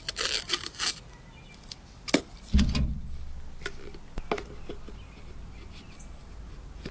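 An aluminum pole being handled and worked into PVC pipe fittings. First comes a cluster of scrapes and clicks, then a sharp knock, then a heavier thump about two and a half seconds in, followed by a few scattered clicks.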